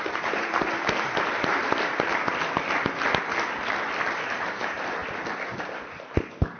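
Audience applauding: many hands clapping together, holding steady and then fading out near the end, with two low thumps as it dies away.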